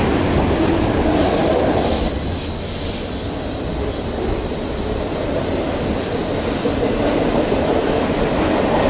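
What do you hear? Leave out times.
Freight train cars rolling past: a steady rumble of steel wheels on rail with clicks at the rail joints.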